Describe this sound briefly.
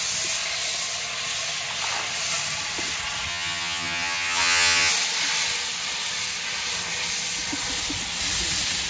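Food sizzling and hissing steadily in a large metal cooking pot over a wood fire as it is stirred.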